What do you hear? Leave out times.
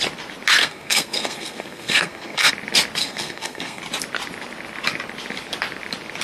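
Tarot cards being handled and drawn from the deck.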